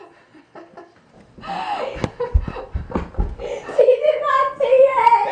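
People laughing and talking excitedly over one another. It is quiet for the first second or so, then the voices and laughter get loud.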